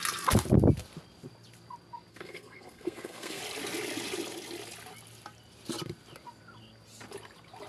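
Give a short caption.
Water poured and splashing into a large metal cooking pot, in a couple of rushing spells.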